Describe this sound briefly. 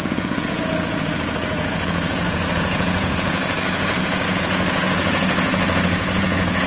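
Two-wheel walking tractor's diesel engine running steadily under load, its pitch rising and falling several times as the throttle changes.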